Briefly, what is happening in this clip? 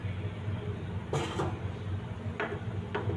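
Flat metal spoon stirring thickening milk for rabdi in a metal pan.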